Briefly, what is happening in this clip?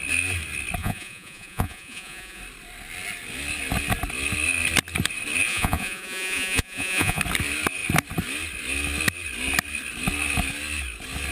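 KTM 300 two-stroke dirt bike engine revving up and down as it is ridden over rough ground, with sharp knocks and clatter from the bike over bumps.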